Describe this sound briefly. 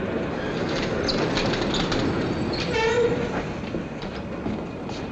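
Elevated railway train passing by.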